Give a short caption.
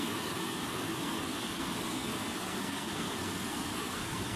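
Risense CF-370 rollover car wash machine running through a wash cycle: its brushes spin against the car amid water spray, a steady rushing hiss over a constant motor hum.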